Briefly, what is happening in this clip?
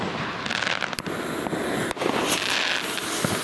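A consumer firework fountain from a TNT assortment burning.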